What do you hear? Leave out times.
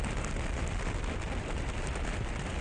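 Strong wind blowing over a camera's microphone: a loud, steady, noisy buffeting, deepest in the low end, with no break.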